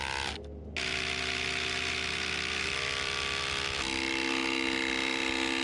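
Ryobi cordless impact driver driving 8-inch lag screws into log timbers, running in a long steady burst. It stops briefly just before half a second in, then runs again, its pitch dropping in steps about two and a half and three and a half seconds in as the screw bites deeper and the load rises.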